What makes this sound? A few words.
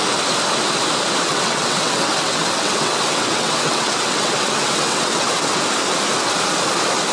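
stream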